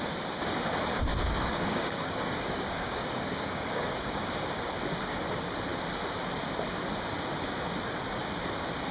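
Steady rush of a shallow mountain river flowing over rocks, with a brief low thump about half a second in. Near the end the water noise jumps louder and brighter.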